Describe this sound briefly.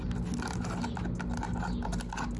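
Scissors snipping through a thin plastic water bottle: a run of irregular snips with the plastic crinkling and crackling in the hands, over a steady low hum.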